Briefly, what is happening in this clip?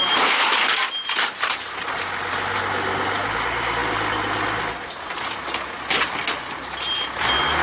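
Heavy truck engine running steadily.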